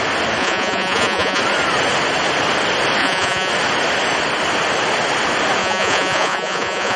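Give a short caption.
Rough, storm-driven sea: a steady, dense rush of breaking waves and surf.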